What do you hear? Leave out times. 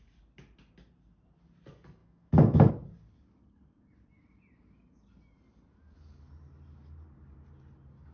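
Kitchen utensils knocking while dough is being started.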